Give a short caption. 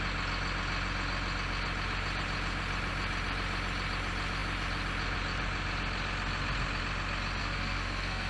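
Ford 6.6-litre inline-six diesel engine of a 1989 Ford F800 bucket truck running steadily.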